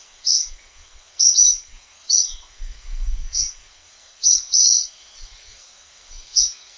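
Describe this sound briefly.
A bird chirping.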